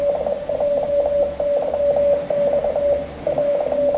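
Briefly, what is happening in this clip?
Morse code from a homebrew 14.062 MHz CW transmitter built around a TTL clock oscillator, heard on a receiver as a single steady beep keyed on and off in dots and dashes.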